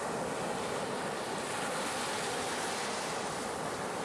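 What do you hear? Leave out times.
Baltic Sea surf.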